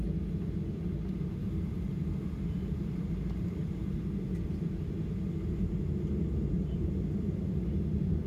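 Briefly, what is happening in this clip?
Cabin noise inside a Boeing 737-800 taxiing after landing: a steady low rumble from its CFM56-7B engines at idle and the rolling aircraft.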